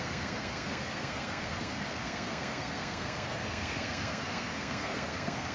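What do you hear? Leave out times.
Steady rushing of a waterfall in flood, heavy brown floodwater pouring over rock ledges.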